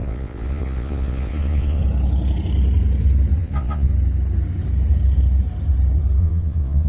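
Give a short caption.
Classic cars driving slowly past on the road.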